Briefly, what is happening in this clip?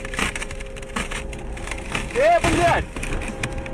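A car running into the rear of a road-works truck, heard from inside the car.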